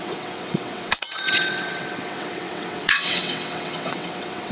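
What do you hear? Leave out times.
Western Airguns Rattler .357 PCP air rifle firing slugs at steel targets 300 yards out.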